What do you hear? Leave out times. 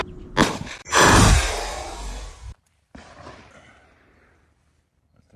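Revolver shots from a Taurus Tracker firing .38 Special: a run of sharp cracks.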